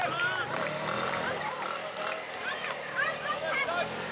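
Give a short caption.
Rugby players and onlookers calling and shouting on the field over a steady low engine-like hum.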